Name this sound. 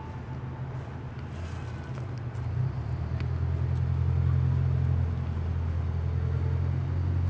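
miniature train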